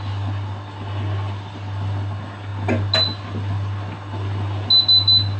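Touch-control beeps of a glass-ceramic electric hob, with single beeps at the start and about two and a half seconds in, then a quick run of about ten beeps near the end as the cooking zone's power level is pressed up step by step. A steady low hum runs underneath.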